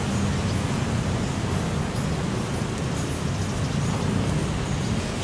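Steady outdoor background noise at a riverbank: an even hiss over a low rumble, with no distinct events.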